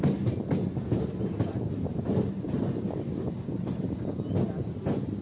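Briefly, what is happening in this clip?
Kolkata suburban electric local train (EMU) running along the line, heard from aboard: a loud, steady rumble of wheels on rail, broken by irregular clacks and knocks as the wheels cross rail joints and points.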